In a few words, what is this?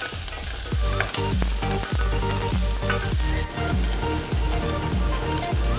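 frying food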